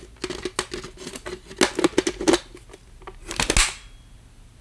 Sound effects > Objects / House appliances
Airsoft MP5 Mag insertion handling noise - DJImic3 Split mono
Air-soft, DJI, Mag, MP5